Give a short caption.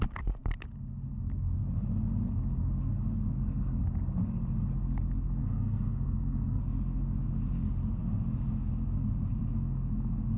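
Sea-Doo personal watercraft running at speed: an engine hum under the rush of water, spray and wind.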